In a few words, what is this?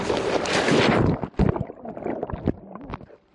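splashing water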